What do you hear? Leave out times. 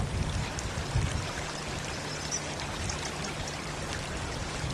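A small shallow stream flowing steadily over stones, a constant rushing trickle.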